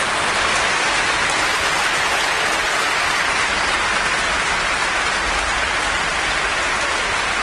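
Steady, sustained applause from a large concert-hall audience, a dense even clapping with no pauses.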